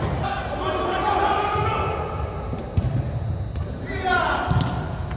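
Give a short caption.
Soccer players shouting and calling to each other in a reverberant indoor hall, with repeated thuds of the ball being kicked.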